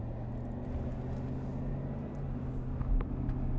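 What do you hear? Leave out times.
A car being driven, heard from inside the cabin: a steady low engine hum whose pitch shifts up and down a little with speed, over road noise.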